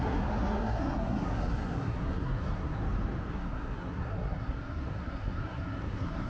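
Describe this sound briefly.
Steady road traffic noise, with no single event standing out.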